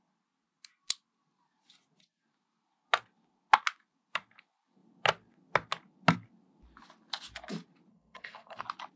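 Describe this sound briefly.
Small neodymium magnet balls snapping together: a series of sharp clicks.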